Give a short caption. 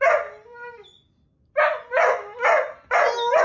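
Wolfhound puppy howling over and over: long, wavering, pitched howls in runs of several.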